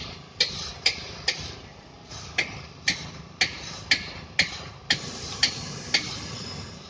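Sharp, regular knocking, about twelve hard strikes at roughly two a second, with a short pause about one and a half seconds in.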